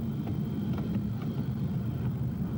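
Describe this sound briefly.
Miniature tram running along narrow-gauge track: a steady low rumble.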